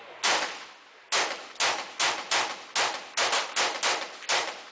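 Norinco CQ-A1 short-barrelled .223 AR-15 carbine fired semi-automatically: a single shot, a short pause, then a quick string of about ten shots at roughly two to three a second.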